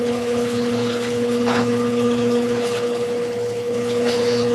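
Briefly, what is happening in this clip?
Electric garage door opener running as the sectional garage door rolls up its tracks.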